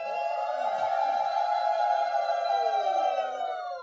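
Conch shell (shankha) blown in one long, steady note that sags in pitch as it dies away near the end, with a fainter, lower note sliding down beneath it.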